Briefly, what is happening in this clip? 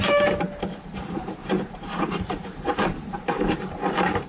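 Hands fitting a small display and its cable into a console panel.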